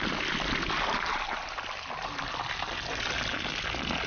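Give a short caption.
Water pouring from a plastic jerrycan and a garden hose and splashing into a puddle on a heap of sand and gravel that is being wetted for mixing.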